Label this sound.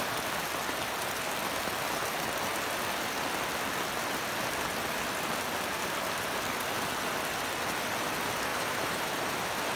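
rain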